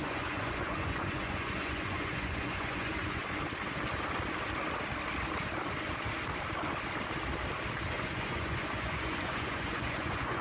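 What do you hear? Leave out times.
Mitsubishi L300 van driving steadily at road speed, heard from inside the cab with the window open: a constant engine drone mixed with tyre and wind noise.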